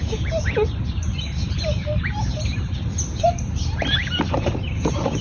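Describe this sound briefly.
Ducklings peeping: a scattered string of short, high peeps over a steady low background hum.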